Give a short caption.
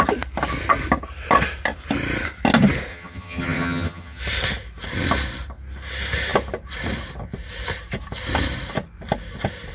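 A few sharp metallic clinks of a wrench against the pickup's underbody.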